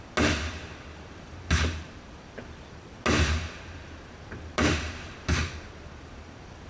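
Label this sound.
fireworks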